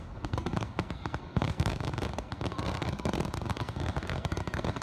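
Aerial fireworks shells bursting in a rapid, unbroken barrage of booms and crackle.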